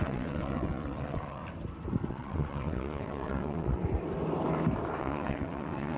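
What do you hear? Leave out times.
A small two-bladed tour helicopter flying overhead. Its rotor chop and engine make a steady, loud noise.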